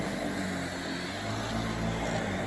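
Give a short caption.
LG CordZero cordless stick vacuum running steadily, its powered brush head agitating carpet.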